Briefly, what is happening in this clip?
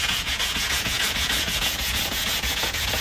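Hand wet-sanding of an oxidised plastic headlight lens with sandpaper.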